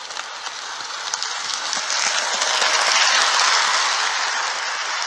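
Model train running past close by: wheels on the rails with scattered clicks, growing louder as it approaches, loudest about three and a half seconds in as the locomotive and cars pass, then fading as they roll away.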